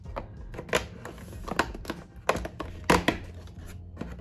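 Handling of a cardboard advent-calendar drawer and the small cards inside: a series of sharp taps and clicks, about five in four seconds, the loudest a little past the middle.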